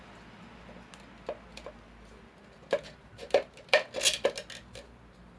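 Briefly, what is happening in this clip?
Plastic housing of an electric citrus juicer handled and fitted back together by hand: a steady rustling of handling.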